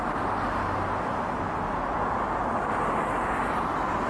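Steady outdoor background noise: an even rushing sound with a faint low hum beneath it, and no knocks or snaps.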